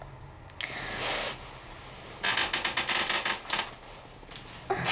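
Bedclothes and a padded blanket rustling as a person sits up in bed: a soft rustle about a second in, then a quick run of crisp, crackly rustles about halfway through.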